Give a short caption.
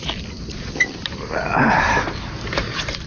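Scattered clicks and knocks as a rusty trolley jack, stuck to a magnet-fishing magnet on a rope, is hauled up over a metal bridge railing onto a wooden deck.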